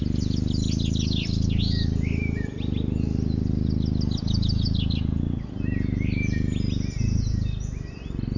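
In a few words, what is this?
cat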